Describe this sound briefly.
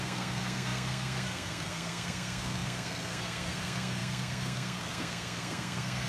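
A steady low mechanical hum under an even background hiss.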